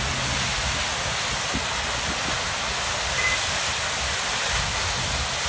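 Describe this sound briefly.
Steady rushing of a large flood release pouring out of a dam's outlet and churning white into the river channel below.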